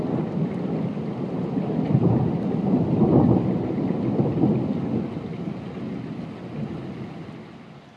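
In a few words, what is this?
thunder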